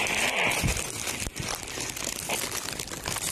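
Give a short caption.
Dry leaves and brush crunching and rustling underfoot, a steady crackly rustle with many small snaps.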